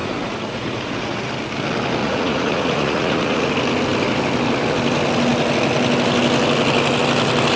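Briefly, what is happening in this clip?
Boat engines running at low speed on the river, with the hiss of water wash.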